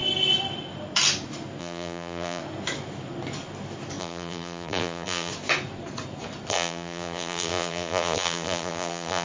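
A smartphone and papers being handled: a short high beep near the start, then a string of irregular sharp clicks and taps, the loudest a little past the middle, over a faint steady room hum.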